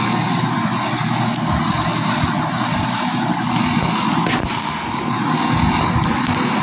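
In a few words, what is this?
ambient noise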